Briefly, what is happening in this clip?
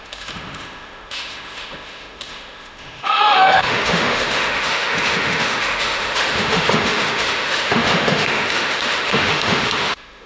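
Table tennis ball knocking back and forth between bats and table in a rally.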